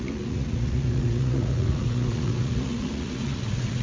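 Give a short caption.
A steady, low motor hum at a constant pitch, swelling and fading in loudness without changing pitch.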